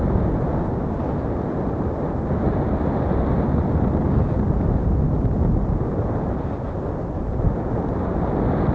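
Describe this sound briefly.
Airflow rushing over the microphone of a paraglider pilot's camera in flight: a steady low wind rush that swells and eases a little.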